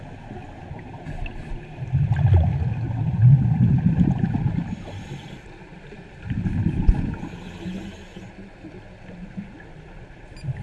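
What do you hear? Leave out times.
A scuba diver's exhaled bubbles heard underwater.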